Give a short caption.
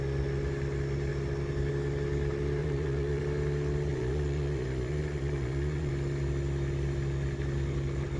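2008 Yamaha TT-R50E's small four-stroke single-cylinder engine running at a steady pitch while the bike is ridden.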